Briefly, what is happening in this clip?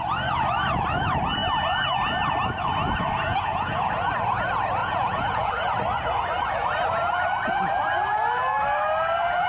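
Many sirens from a convoy of fire trucks and escort motorcycles sound at once: fast yelping warbles overlap slower rising and falling wails.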